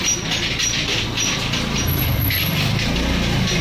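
A metal spoon scraping and knocking inside a clay pot as yogurt is scooped out: a run of short, irregular scratchy clicks.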